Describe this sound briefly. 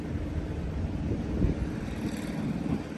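Car driving.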